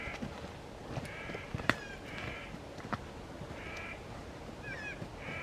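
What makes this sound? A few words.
bird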